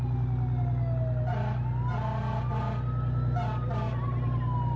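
Fire truck siren wailing over the truck's running engine. The tone slides slowly down, climbs again to a peak about three and a half seconds in, then starts falling.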